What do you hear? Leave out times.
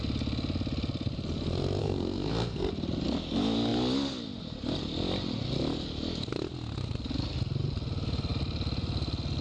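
KTM enduro motorcycle engine running close to the microphone on a forest trail, its pitch rising and falling as the throttle is worked.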